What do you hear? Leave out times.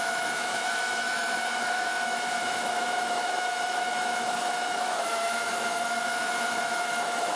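FPV quadcopter's electric motors and propellers whining steadily at a nearly constant pitch, heard up close from the drone's own camera.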